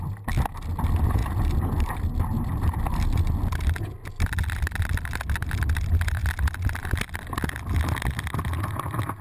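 Mountain bike rolling fast down a dirt flow track, heard from a bike-mounted action camera: a steady low rumble and rush of wind and tyres on dirt, with frequent short clicks and knocks as the bike rattles over the bumps.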